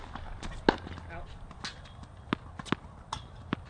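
A tennis serve: one sharp, loud crack as the racket strings strike the ball. Several fainter sharp knocks follow at irregular intervals over the next few seconds.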